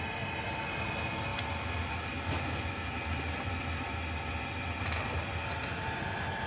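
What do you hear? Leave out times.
Steady low rumble with faint held tones, heard inside a parked car, broken by a few light knocks.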